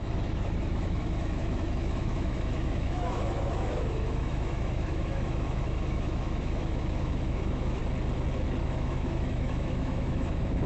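Rooikat armoured car's V10 diesel engine idling steadily and loudly, cutting in abruptly a moment in.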